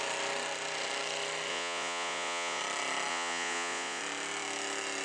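Gasoline engine of a stock square-body Chevrolet pickup running hard at steady high revs as it pulls a weight sled.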